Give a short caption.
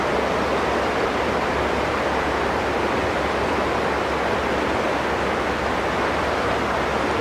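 Steady rushing of a fast-flowing river close by.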